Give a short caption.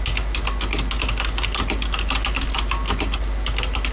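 Typing on a WASD Code v2 mechanical keyboard with Cherry MX Clear tactile, non-clicky switches, at about 50 words per minute: fast runs of key strokes broken by short pauses.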